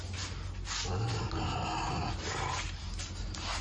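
French bulldog sighing, a breathy huff through the nose from about one to three seconds in.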